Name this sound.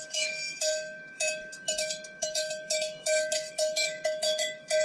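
cowbell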